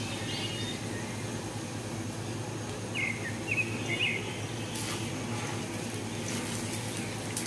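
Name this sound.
frying food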